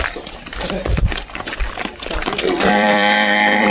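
A cow lets out one long, steady moo near the end, after a stretch of soft thuds and scuffs of steps on a dirt path.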